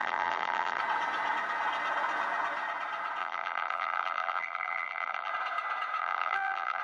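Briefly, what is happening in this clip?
Sound-fitted 00 gauge model diesel locomotives running, a steady hum of engine sound and motor whine.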